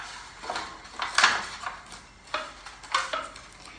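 Disposable aluminium foil pan crinkling and clattering as it is handled while cardboard is taped inside it, in about five short bursts.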